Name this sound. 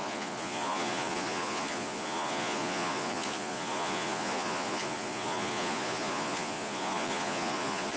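rowing machine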